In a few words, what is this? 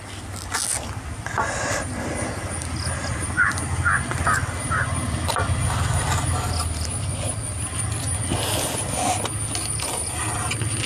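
knife cutting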